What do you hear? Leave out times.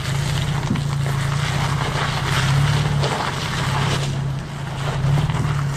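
A 2021 Toyota Tacoma's V6 engine running at a low, steady crawl as the truck picks its way over rock ledges, with a rough wash of tyre and trail noise and a few sharp clicks of rock under the tyres.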